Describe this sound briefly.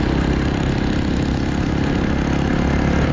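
Dirt bike engine running steadily while the bike is ridden along a street, its note rising and falling a little with the throttle.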